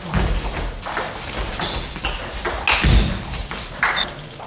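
Table tennis rally: the celluloid ball clicking sharply off bats and table in quick succession, with short high squeaks of shoes on the hall floor and a loud thump about three seconds in.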